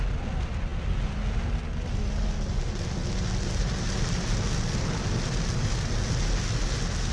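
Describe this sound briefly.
Car road noise heard from inside the cabin.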